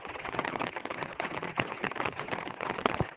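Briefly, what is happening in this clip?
Steady rain falling on a flat, wet concrete rooftop: an even, unbroken hiss made of many small drop impacts, with no let-up.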